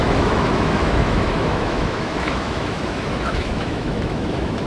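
Steady wash of surf breaking on the beach, with wind rumbling on the microphone. A couple of faint small knocks come partway through.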